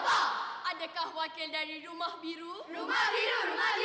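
A large group of children's voices chanting and calling out together in unison, with loud shouted lines at the start and near the end and long held notes in the middle.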